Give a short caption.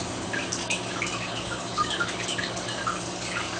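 Aquarium water trickling and bubbling: many small irregular drips and plops over a steady low pump hum.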